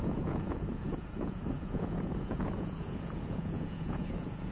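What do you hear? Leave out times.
A vehicle engine running steadily with a low, even hum, with wind rushing on the microphone.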